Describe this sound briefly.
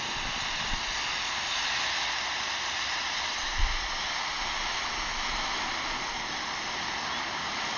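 Black Cat Medusa fireworks fountain spraying sparks with a steady rushing hiss.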